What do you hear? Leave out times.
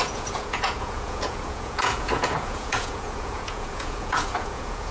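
Sparse, irregular light clicks and ticks of a small metal assembly tool working the bolts that hold the chair's wooden legs, tightening them.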